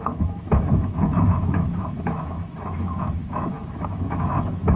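Hobie 16 catamaran sailing slowly in light wind: irregular small clicks and knocks from the hulls and fittings over a low rumble of water. The knocks get louder and closer together near the end.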